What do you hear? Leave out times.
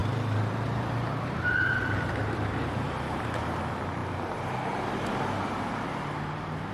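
Street traffic: cars and vans running and passing on the road alongside.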